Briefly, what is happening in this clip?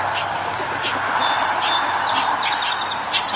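Chickens foraging in loose garden soil: scattered short clicks of scratching and pecking, with small birds chirping now and then, over a steady background noise.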